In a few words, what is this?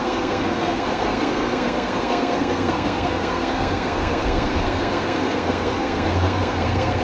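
fabric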